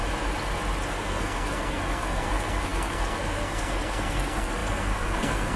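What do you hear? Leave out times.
Butternut squash slices frying in oil in a grill pan on a gas stove: a steady sizzle with small crackles.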